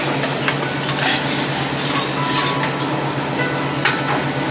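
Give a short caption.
Food sizzling on a teppanyaki iron griddle, with metal spatulas clicking and scraping against the plate at irregular moments over a steady low hum.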